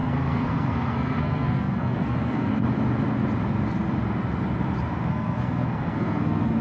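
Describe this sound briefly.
Steady outdoor hum of distant road traffic, with engine drone swelling and fading.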